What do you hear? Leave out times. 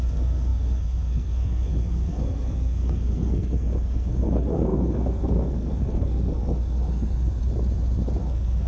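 A 2017 GM L83 5.3-litre V8, swapped into a Jeep Wrangler LJ, idling steadily. Wind gusts on the microphone now and then.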